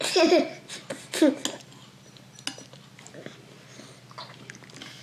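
A toddler vocalizes twice in short pitched squeals or babbles, about half a second in and again about one and a half seconds in. After that come faint scattered clicks and mouth sounds of spoon-feeding and chewing.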